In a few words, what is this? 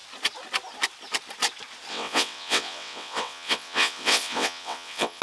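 machete chopping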